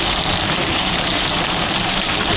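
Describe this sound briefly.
Vegetables and meat sizzling in hot butter and oil in a cast-iron pan on a camp stove: a steady hiss dotted with many fine crackles.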